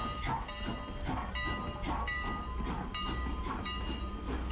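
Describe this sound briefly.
Strasburg Rail Road's steam locomotive No. 89, a 2-6-0, draws its passenger train slowly up to and past the listener, growing gradually louder. Throughout there is a low rumble and a steady whine, with a rhythm of clicks and clanks that quickens and strengthens as the engine and cars come alongside.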